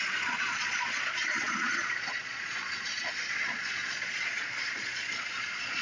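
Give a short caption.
Battery-powered toy train running on plastic track.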